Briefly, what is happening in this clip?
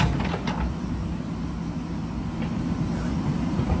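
JCB backhoe loader's diesel engine running steadily while the backhoe arm digs soil and rock.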